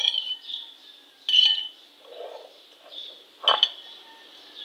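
A metal spoon scraping and clinking against a bowl as the last of the champorado is scooped out: three separate scrapes, the last a sharp clink a little before the end.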